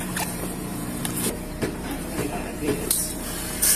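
A few short, hissing rustles over a steady low hum, the two loudest about three seconds in and near the end.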